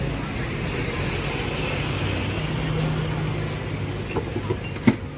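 A motor vehicle's engine running close by: a steady low hum over road noise, a little stronger in the middle. A single sharp knock about five seconds in.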